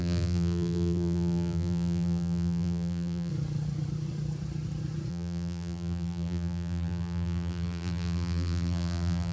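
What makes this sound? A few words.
engine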